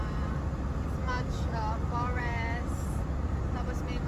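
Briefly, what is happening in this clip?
Steady low rumble of a motorhome's engine and tyres heard from inside the cab while driving at motorway speed.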